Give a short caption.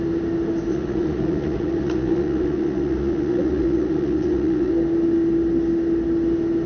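Cabin noise inside a Boeing 747-400 taxiing with its engines at idle.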